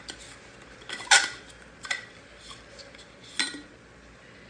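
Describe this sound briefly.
Cap being unscrewed and lifted off a stainless-steel insulated water bottle: a few sharp clicks and clinks.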